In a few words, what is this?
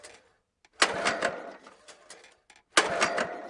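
lawn mower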